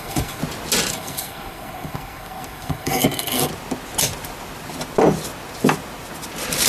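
Model-railway track being handled and pinned down onto cork: soft rustling and a few sharp clicks, the loudest about five seconds in, as track pins are pushed in with a pin pusher.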